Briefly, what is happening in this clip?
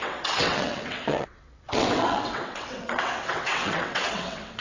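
Table tennis rallies: the ball clicking back and forth off the bats and the table. There are several points, with brief quiet gaps between them.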